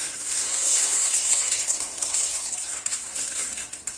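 Dry macaroni poured from a plastic packet into a pan of hot water: a continuous rushing, pouring sound that fades near the end.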